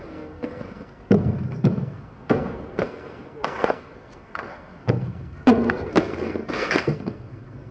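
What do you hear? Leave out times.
A skateboard rolls with a steady low rumble, broken by a run of sharp clacks and slaps of the board.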